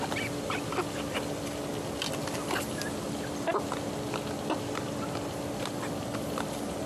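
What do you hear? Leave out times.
Eleven-week-old chickens clucking softly while pecking, with irregular sharp taps scattered through, over a steady low hum.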